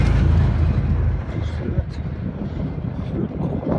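A heavy truck passing close by: a low engine and tyre rumble, loudest at the start and fading over the next couple of seconds.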